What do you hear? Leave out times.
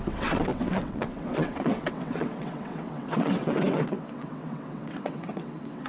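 Irregular knocks, clunks and rattles of objects being handled and moved about.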